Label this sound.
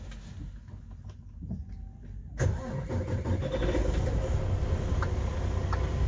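truck engine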